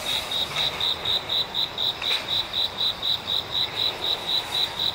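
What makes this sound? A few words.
cricket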